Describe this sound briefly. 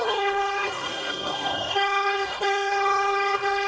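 Car horns honking in long, steady blasts, several sounding together.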